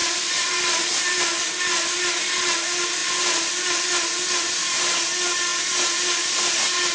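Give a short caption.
Industrial horizontal band saw cutting steadily down through a large round workpiece: a continuous whine of the running blade and drive with the hiss of the teeth in the cut.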